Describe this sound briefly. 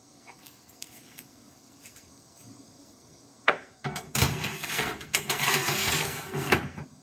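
Metal food tray sliding into an oven's stainless steel side rails.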